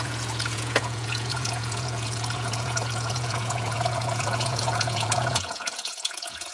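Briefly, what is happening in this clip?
Water from a drained hot-water heating system pouring out of a hose into a sump pit, splashing and trickling steadily.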